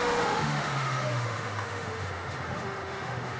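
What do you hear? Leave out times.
Diesel engine of a Caterpillar 428 backhoe loader running, its speed shifting up and down several times as the machine is driven and worked.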